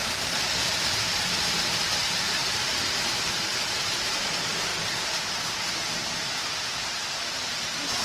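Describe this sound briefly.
O-gauge toy trains running on three-rail metal track: a steady rushing roll of wheels on the rails with electric motor hum.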